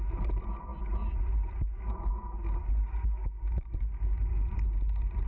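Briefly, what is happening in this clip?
Loud, steady wind buffeting on the microphone of a camera carried by a mountain biker riding down a rough dirt trail, mixed with the bike's knocking and rattling over the ground.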